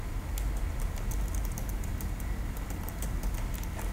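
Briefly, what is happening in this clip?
Typing on a computer keyboard: irregular, quick key clicks over a low steady rumble.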